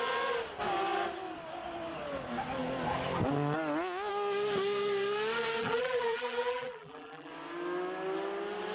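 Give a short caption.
Lancia Stratos HF Group 4 rally car's Ferrari Dino V6 engine revving hard at full rally pace. The pitch climbs through each gear and drops at every shift.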